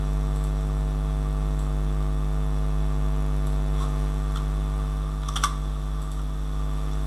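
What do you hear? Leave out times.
Steady electrical mains hum with a stack of overtones, picked up by the recording, loud and unchanging throughout.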